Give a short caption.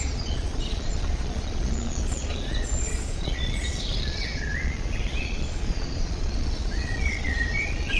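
Small birds chirping in short, scattered calls throughout, over a steady low outdoor background rumble.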